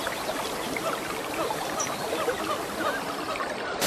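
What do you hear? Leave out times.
Steady rush of falling water with many short bird chirps over it.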